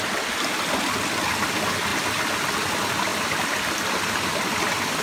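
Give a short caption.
Small rocky stream rushing steadily, its water splashing down low cascades.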